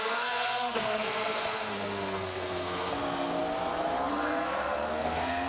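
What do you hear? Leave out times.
MotoGP race bikes' 800cc four-stroke engines running hard.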